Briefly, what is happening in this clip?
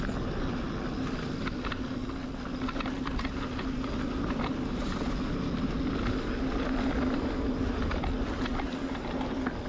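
Mountain bike riding a dirt trail.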